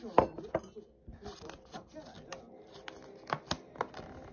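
Thin clear plastic sandwich container crackling and clicking as it is handled and pried open, a string of sharp plastic snaps, the loudest about half a second in.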